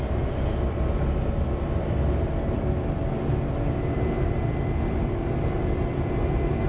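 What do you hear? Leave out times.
Volvo B7TL double-decker bus driving, heard from inside on the upper deck: a steady low running rumble from the diesel engine and drivetrain, with a whine that holds a level pitch over it.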